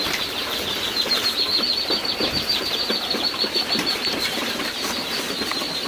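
A large brood of young partridge chicks peeping nonstop, a dense chorus of many high, overlapping peeps.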